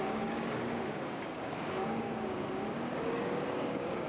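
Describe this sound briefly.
Street traffic and a bus engine heard from the open upper deck of a moving tour bus: a steady rumble and rush of noise, with a faint engine hum that rises and falls a little in pitch.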